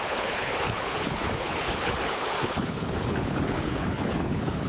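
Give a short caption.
Wind buffeting the microphone with a fluctuating low rumble, over small lake waves washing and breaking on a stony shore.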